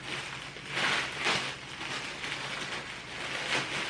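Wrapped packaging being torn and crinkled open by hand, in crackling surges, the loudest about one and a half seconds in and another near the end.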